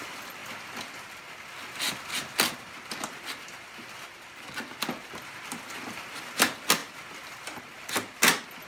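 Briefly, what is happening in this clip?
Knocks and clicks of a concrete bench-leg mold being handled and bolted together: its halves, bolts and a cordless impact driver set down and tapped against the bench.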